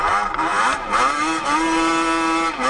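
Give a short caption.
Yamaha Banshee 350's twin-cylinder two-stroke engine, breathing through Toomey T5 expansion-chamber pipes and silencers, running loud at high revs under hard acceleration.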